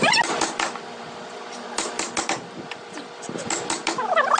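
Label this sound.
drill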